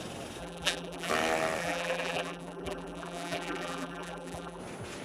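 Wood lathe running while a rag held against the spinning Kentucky coffee tree bowl wipes on finish. After a click about a second in, the rag gives a loud moaning squeal for about a second, and a fainter one follows around three and a half seconds.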